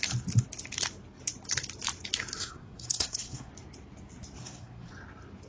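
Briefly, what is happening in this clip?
A foil Yu-Gi-Oh booster pack wrapper being torn open and crinkled in the hands.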